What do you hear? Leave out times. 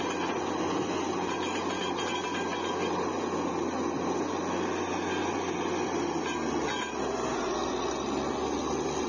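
Truck-mounted borewell drilling rig running steadily while drilling, its engine and drill working without a break.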